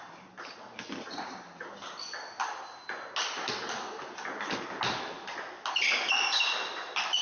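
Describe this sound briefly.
Table tennis rally.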